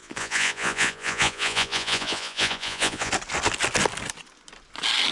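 Hand pruning saw cutting through the stalk of a coconut bunch in quick back-and-forth strokes for about four seconds, then a short pause and a brief final run of strokes.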